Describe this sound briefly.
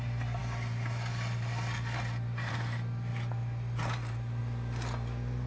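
Mini excavator's diesel engine running steadily under working load while trenching.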